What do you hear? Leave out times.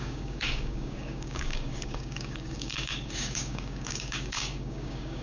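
Close-miked eating of crab legs: biting and chewing, with irregular sharp cracks and clicks as the shell sections are bitten and pulled apart.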